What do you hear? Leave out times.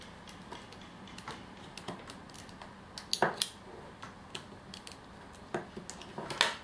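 Snap-off utility knife blade scraping and scoring the aluminium can of an old multi-section electrolytic capacitor.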